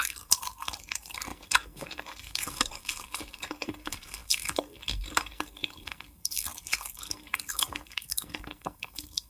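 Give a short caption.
Close-miked eating of tteokbokki: wet, sticky chewing of rice cakes in sauce, with many quick clicks and crunchy bites.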